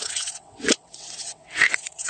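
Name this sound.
slime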